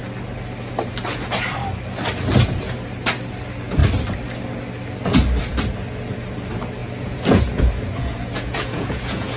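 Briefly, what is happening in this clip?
Several dull knocks and thumps as the latex and fiberglass pieces of a mold are lifted, bumped and set down, over a steady low hum.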